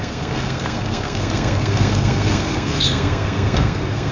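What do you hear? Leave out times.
A plastic courier mailer being slit with a snap-off utility knife and torn open by hand: plastic crinkling and rustling with a few sharp clicks, over a steady low hum.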